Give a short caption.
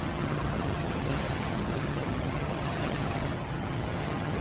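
Wind rushing over the microphone and choppy sea water, a steady noise with a faint low hum underneath.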